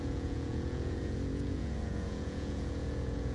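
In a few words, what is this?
ATV engine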